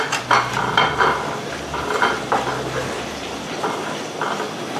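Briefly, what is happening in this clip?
Breaded chicken pieces frying in a pan of hot oil. The oil sizzles under repeated clatters of a utensil against the pan and dishes.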